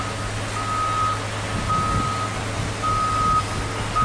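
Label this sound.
reversing alarm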